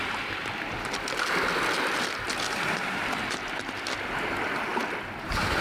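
Steady rush of lake waves washing over a cobble beach, with a few sharp clicks of stones in the middle; it cuts off suddenly near the end.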